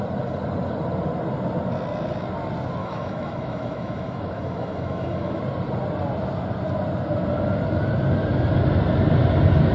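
Turbofan engines of a J-AIR Embraer E190 regional jet running as it taxis: a steady whine and rumble that grows louder over the last few seconds, with a whine rising in pitch.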